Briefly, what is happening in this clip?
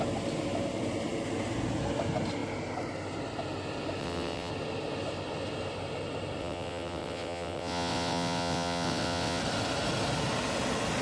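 John Deere quad-track tractor's engine running under load as it pulls a wide seedbed cultivator through the soil, its pitch rising and falling as it passes close by.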